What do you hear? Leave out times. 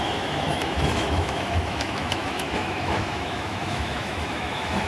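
Alstom Citadis 302 low-floor tram running past with a steady rumble from its wheels on the rails.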